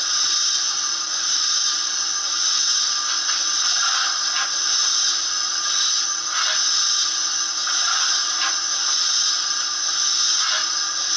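Hornby A4 model locomotive's DCC sound decoder playing stationary steam effects through its small onboard speaker: a steady hiss with irregular louder surges every second or two, over a faint steady hum.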